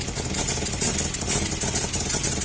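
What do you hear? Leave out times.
1991 Toyota 4Runner's 3VZ-E 3.0-litre V6 idling steadily and sounding horrible. The owner puts part of it down to an exhaust leak at the exhaust studs and part to a bad sound inside the engine.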